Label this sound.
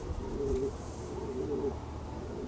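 pigeon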